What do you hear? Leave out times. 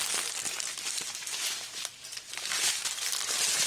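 Clear plastic bags of small diamond-painting drills crinkling and rustling as they are handled and turned over, in several bouts.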